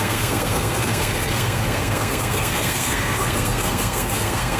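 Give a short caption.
Coloured pencil scratching on sketchbook paper in quick repeated shading strokes, over a steady low hum.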